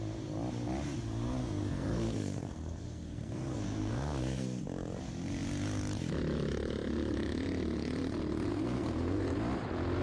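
Trail motorcycle engines revving on a dirt track, the pitch rising and falling over and over as the throttle is worked. About five and a half seconds in, the sound switches abruptly to an engine running more steadily.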